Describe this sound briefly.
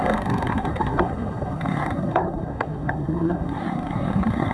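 Steady low rumble of a bicycle being ridden over city pavement, picked up by a camera mounted on the bike, with a few sharp knocks along the way.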